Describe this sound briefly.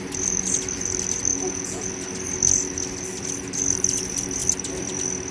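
Hummingbirds whirring around feeders.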